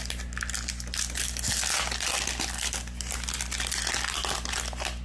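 Foil trading-card booster pack wrapper crinkling and tearing as it is ripped open by hand, a busy crackling for about five seconds that dies away near the end.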